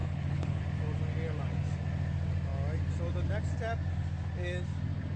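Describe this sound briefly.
Semi truck's diesel engine idling steadily, a loud, even low drone.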